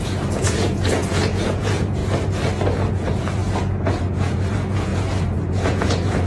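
Hands rubbing and squeezing the sleeves of a soaked sweatshirt: an irregular, scratchy rustle of wet fabric, over a steady low hum.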